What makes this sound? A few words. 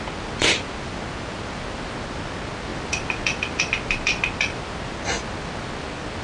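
flintknapping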